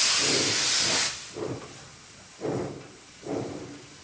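1928 steam locomotive blowing a loud hiss of steam from its open cylinder cocks, which stops about a second in. Slow, separate exhaust chuffs follow, roughly one every 0.8 s, as the engine starts to pull away.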